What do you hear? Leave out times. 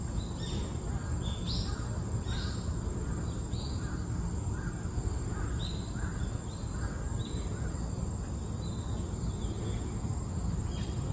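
Garden ambience: insects keep up a steady high-pitched trill, with short bird calls scattered through it over a low background rumble.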